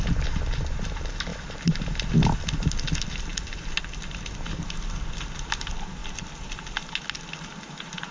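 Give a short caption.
Underwater ambience picked up by a camera submerged in the sea: a low rumble of moving water with scattered sharp clicks and crackles.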